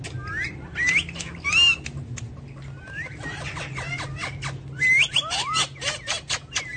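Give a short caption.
Ring-necked parakeets calling: short whistled chirps that glide up and down, mixed with harsh squawks, coming in clusters with brief pauses between.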